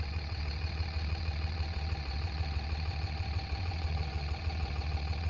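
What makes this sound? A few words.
UTV engine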